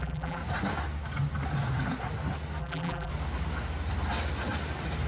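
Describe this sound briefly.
Diesel engines of two tracked excavators, a Komatsu and a Hitachi, running steadily over rushing river water, with scattered knocks and clanks as the steel bucket works against a boulder.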